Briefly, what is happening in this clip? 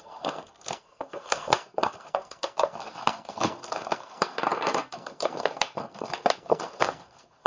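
Clear plastic blister packaging being worked open and pulled apart by hand, crinkling and crackling.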